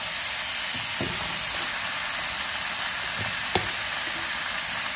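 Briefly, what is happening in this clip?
Minced pork and garlic sizzling steadily in a wok. A wooden spatula knocks against the pan a few times.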